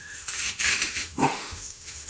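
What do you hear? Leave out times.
Knife slicing raw sole on a wooden cutting board as the fillet is cut away from the bones.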